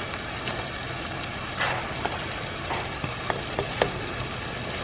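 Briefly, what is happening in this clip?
Chicken pieces and uncooked rice sautéing in oil in a stainless steel skillet with a faint, steady sizzle. A wooden spatula stirs through them, giving a few light clicks and short scrapes.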